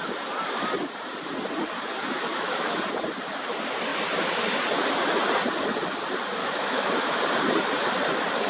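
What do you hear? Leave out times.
Niagara Falls: a dense, steady rush of water pouring over the brink and crashing into the plunge pool below, swelling and easing slightly in loudness.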